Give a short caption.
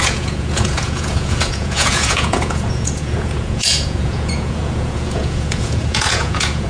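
A handful of faint, irregular clicks and light taps.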